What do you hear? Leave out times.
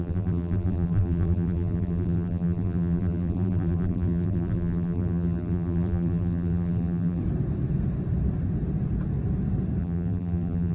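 Steady cabin rumble of an Airbus A330-200 at takeoff power.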